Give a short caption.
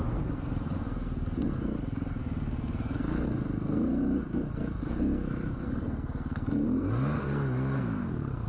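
KTM EXC-F 350 enduro motorcycle's single-cylinder four-stroke engine revving up and down over and over while riding over packed snow and ruts, its pitch rising and falling with each throttle blip.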